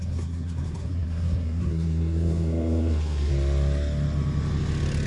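ATV engine running as it drives past, growing louder and dropping in pitch about three seconds in as it goes by.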